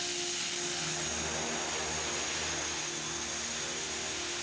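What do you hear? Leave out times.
Align T-Rex radio-controlled helicopter flying: a steady whir of the spinning rotor blades, with a lower hum and a high whine over it.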